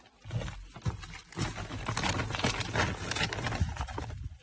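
Rustling of a woven plastic sack and ginger rhizomes knocking together as a hand rummages among them, a dense run of crackles and knocks over a low rumble.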